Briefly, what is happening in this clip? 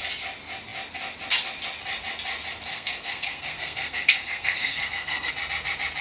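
Brass model ten-wheeler steam locomotive (CB&Q class K1) running on a test track with two metal passenger cars: a small motor and gears whirring, with fast even clicking and rattling of wheels on the rails and sharper clicks over the rail joints.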